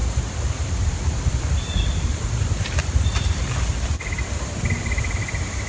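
Woodland ambience: a steady high insect hum, a few short bird chirps and a pulsed trill about three and a half seconds in, over a low rumble of wind on the microphone, with a few faint clicks.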